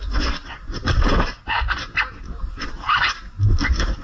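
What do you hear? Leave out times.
Footsteps crunching down a steep slope of loose stones, dry twigs and leaf litter, in an uneven run of steps.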